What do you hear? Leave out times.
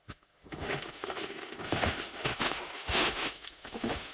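A person scrambling through a narrow rock cave.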